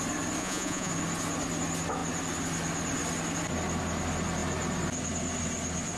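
Steady low machine hum under a hissing sizzle as bhaji batter fries in a kadai of hot oil. The texture shifts slightly at cuts about halfway and near the end.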